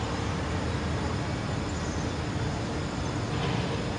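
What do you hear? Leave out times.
Factory-floor machinery running with a steady hum and hiss.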